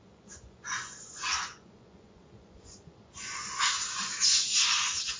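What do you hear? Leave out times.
Cleaning solvent sprayed and wiped on a metal vacuum-window plate to clear sanding residue.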